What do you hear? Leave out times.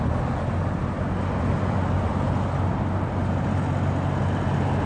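Road traffic passing close by: trucks and cars driving past with steady engine and tyre noise.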